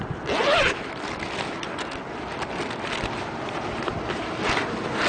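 Zipper on a black fabric carrying bag pulled open in one quick rising zip about half a second in, followed by rustling as a plastic-wrapped solar panel is drawn out of the bag.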